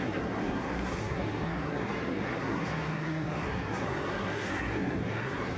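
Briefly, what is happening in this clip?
Engines of winged speedway race cars running hard at speed on a dirt oval, a continuous loud engine drone as the cars pass.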